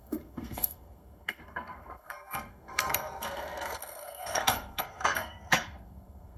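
Steel transmission parts, a gearbox mainshaft and its gears, being handled and set on the plates of a hydraulic press: a scatter of light metal clinks and knocks, busiest in the middle.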